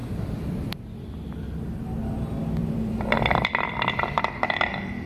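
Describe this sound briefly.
A glass marble rolling down a wooden marble run with a low rumble.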